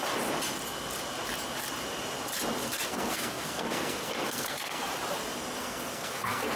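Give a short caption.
Butcher's cleaver chopping meat and bone on a wooden block.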